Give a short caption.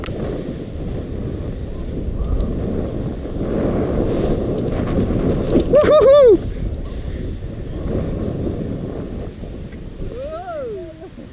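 Skis running downhill through snow, with wind rushing over a helmet camera's microphone.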